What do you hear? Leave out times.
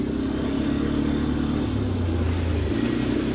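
ATV engine running under way on a dirt trail, steady and loud with a heavy low rumble.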